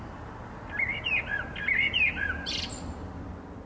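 A bird calling: a run of short chirps, several rising and falling in pitch, between about one and three seconds in, ending in a brief harsher note.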